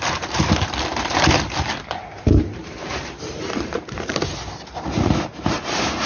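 Clear plastic packaging bag crinkling and rustling as it is handled, with a single dull thump about two and a half seconds in, then lighter rustling.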